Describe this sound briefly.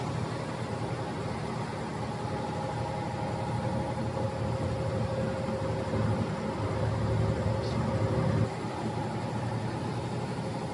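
Darin DRC-75 cereal bar forming and cutting machine running, a steady mechanical hum and whine of several held tones from its motors and drives.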